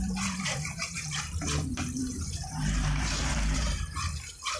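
Metal spatula stirring and scraping coconut milk curds frying in an aluminium pan, with a few sharp taps against the pan. A hissing sizzle swells about three seconds in.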